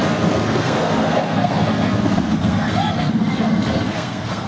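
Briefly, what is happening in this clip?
Mi-17-type military transport helicopter flying low and coming in to land, its rotor and turbines making a loud, steady noise.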